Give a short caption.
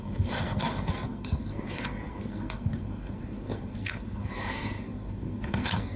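Playing cards being handled in the hands, with a few soft card snaps and flicks.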